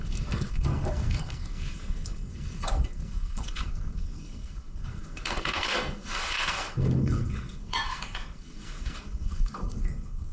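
Metal ladle scooping boiled food from a steel pot and tipping it into small metal bowls: scattered clinks and scrapes of metal on metal, with soft wet slops of food.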